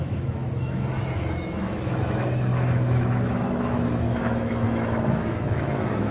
Ambient sounds of sea and people and amusements at Herne Bay, Kent, UK in the last week of July 2021. Things were probably a little quieter than usual because of coronavirus even if the official lockdown ended a week or so earlier.
Herne-Bay, ambient, field-recording, seaside